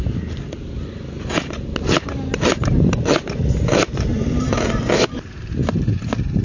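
Steel cleaver chopping onion on a wooden chopping board: sharp knocks of the blade hitting the wood, about one every half second to a second, a little uneven.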